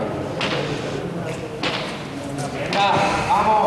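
Two sharp knocks of a hard, leather-covered hand-pelota ball striking the frontón court, a little over a second apart, with faint voices near the end.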